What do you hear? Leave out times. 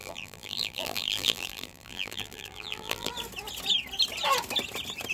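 A group of young, half-grown chickens peeping continuously: a dense stream of short, high peeps.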